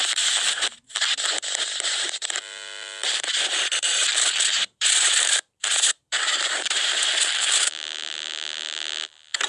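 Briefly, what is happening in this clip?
Harsh static-like noise in choppy bursts that cut off and restart suddenly several times.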